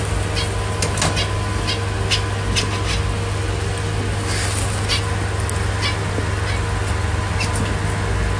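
Zebra finches in a cage making scattered soft, short high chirps and ticks, with a few sharper taps, over a steady low hum.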